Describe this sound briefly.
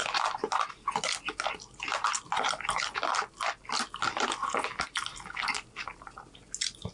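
Close-miked eating: a utensil scrapes and clicks against a plastic takeout container while the last of the rice is scooped out, with chewing and mouth sounds in between. The scrapes, clicks and chews come irregularly, in quick clusters.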